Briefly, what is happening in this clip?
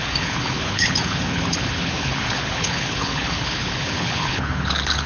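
A wire whisk stirring a runny mixture in a ceramic bowl over simmering water, with light scraping and faint clinks against the bowl.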